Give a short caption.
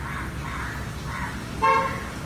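Whiteboard marker drawing dashed lines.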